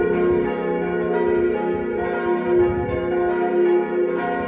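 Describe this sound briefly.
Peal of four church bells, tuned C, B-flat, A-flat and F, ringing together from the tower. The strokes fall steadily and overlap into a continuous ringing that does not let up.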